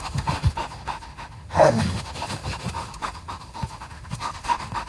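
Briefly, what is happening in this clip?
Dog panting while it noses and pushes a plastic barrel across dirt, with scattered knocks and scrapes from the barrel.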